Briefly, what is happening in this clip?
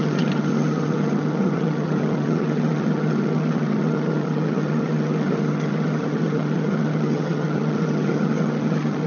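A steady machine hum with several pitched tones, like a fan or air handler running, throughout.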